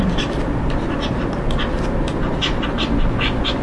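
Stylus writing on a tablet: a run of short, irregular scratches and taps of the pen tip as words are written out by hand.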